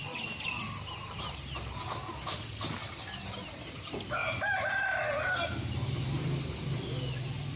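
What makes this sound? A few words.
rooster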